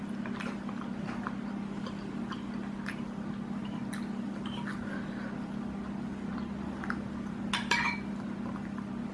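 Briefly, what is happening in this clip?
Close-miked eating sounds of squid curry and rice eaten by hand: wet chewing and small mouth and finger clicks.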